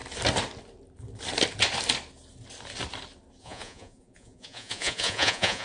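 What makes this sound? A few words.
paper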